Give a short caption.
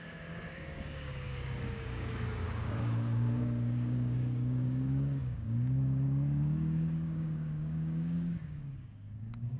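Two Opel rally cars passing one after the other, engines revving hard. The pitch climbs and drops sharply with each gear change.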